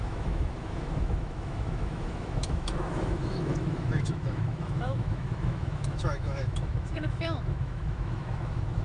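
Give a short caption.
Steady low road rumble of a car driving, heard from inside the cabin.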